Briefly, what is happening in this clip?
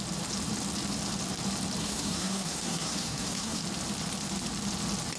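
Gopchang (intestines) frying on a flat iron griddle: a steady sizzle with scattered small pops. A low steady hum runs underneath.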